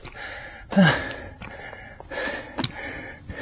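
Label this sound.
breathing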